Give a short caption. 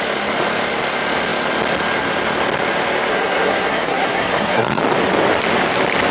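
Ride in a motor vehicle along a wet road in the rain: engine running with shifting pitch over the hiss of tyres on wet pavement and rain.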